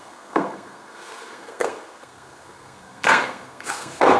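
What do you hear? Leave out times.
A cardboard product box and its packaging being handled on a tabletop cutting mat: the box slid and set down, the lid pulled off, and the contents lifted out. Short rubbing and rustling with about eight sharp knocks spread through, as pieces are put down on the mat.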